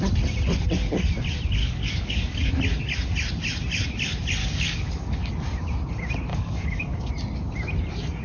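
A bird chirping in a rapid run of short high notes, then a few scattered chirps, over a steady low rumble.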